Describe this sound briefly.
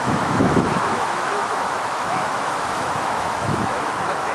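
Steady wind noise on the microphone, with indistinct voices in the background rising a few times.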